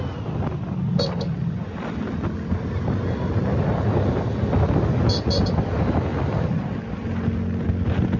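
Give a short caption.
Wind buffeting the microphone over the steady running and road noise of a vehicle on the move.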